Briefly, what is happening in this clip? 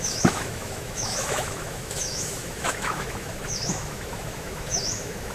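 Outdoor ambience.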